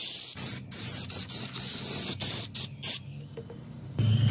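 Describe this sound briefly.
Air-powered undercoating gun spraying a textured protective coating onto a car's rocker panel.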